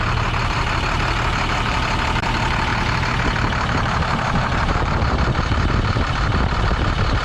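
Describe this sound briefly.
International DT466 inline-six diesel engine of a 2005 International 4300 truck idling steadily.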